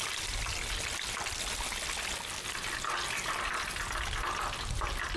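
Cornmeal-battered whole panfish frying in a skillet of hot oil: a steady sizzle.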